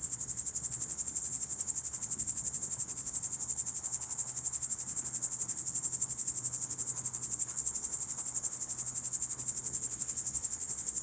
Summer night ambience near Moscow
Summer night near country house in Russia. Cicadas, planes overhead. July 2012
ZOOM H2n MS mode. Sorry I didn't cut the handling noise.
nature, cicadas, suburbs, ambience, summer, moscow, russia, night, insects, field-recording, plane